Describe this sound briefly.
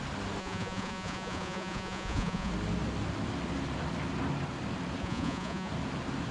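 Steady rush of muddy floodwater pouring across the road, with rain falling.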